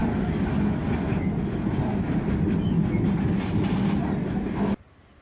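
Freight train of covered goods wagons rolling past, a steady loud rumble of wheels on rails. It cuts off abruptly about four and a half seconds in, leaving only a faint background.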